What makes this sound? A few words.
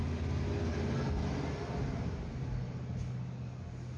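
vehicle engine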